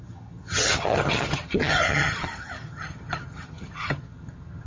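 A woman's breathy vocal sounds close to the microphone: a short sharp breath about a second in, then a longer breathy exhale just after two seconds.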